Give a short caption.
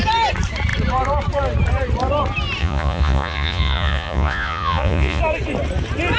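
Several indistinct voices of players and spectators calling and shouting, with no clear words, over a steady low rumble.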